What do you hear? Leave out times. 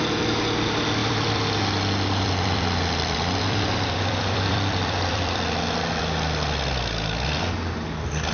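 Farm stock diesel pulling tractor's engine running hard under load during a pull.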